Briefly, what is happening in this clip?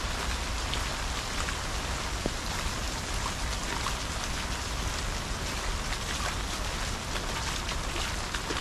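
Steady rain falling, with many individual drops ticking sharply over a constant hiss and a low rumble underneath.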